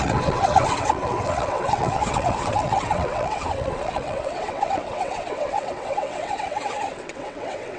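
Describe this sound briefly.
Scale RC rock crawler's electric motor and gears whining while it crawls up a loose dirt slope, its tyres crunching over dirt and stones.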